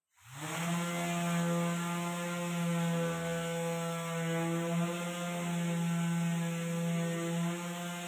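Corded electric pad sander running against a wooden door frame, sanding the wood. It starts abruptly just under half a second in, then runs steadily with a strong, even motor hum.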